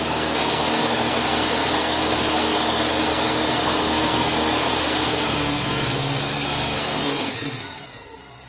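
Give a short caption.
DeWalt jobsite table saw running at full speed while pine pieces are crosscut at an angle with the miter gauge.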